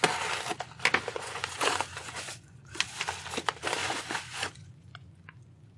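Hobby knife slitting open a padded paper mailer, with crackling, tearing and crinkling of the envelope as it is opened and handled; the noise thins out near the end.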